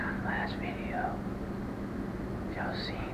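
A man whispering, in short phrases with a pause in the middle, over a steady low hum.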